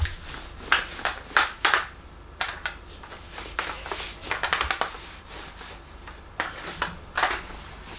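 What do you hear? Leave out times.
Adhesive lint roller rolled in repeated short strokes over a knit sweater, the sticky tape crackling as it pulls off the fabric.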